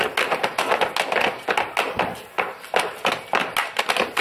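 A group's rhythmic hand claps and slaps in a body-percussion dance: sharp, even slaps at about five a second.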